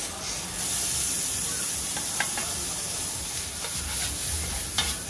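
Shrimp pad thai sizzling on a street vendor's large flat steel pan as it is stir-fried, with metal spatulas scraping and clacking against the pan now and then.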